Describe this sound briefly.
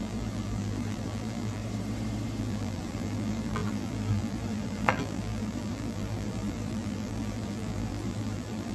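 Steady sizzle of vegetables frying in a pan over a low hum.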